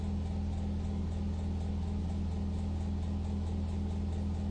A sound of a faulty water pumper operating, recorded in a bathroom of a rented apartment. Equalized a bit in an attempt to decrease the background noise level.